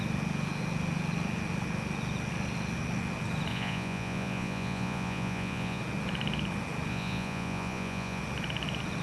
Lane TaoMi, Puli Township - Frogs chirping
Frogs chirping
Zoom H2n MS+XY
Puli Township, 桃米巷52-12號, 26 March 2016, 20:48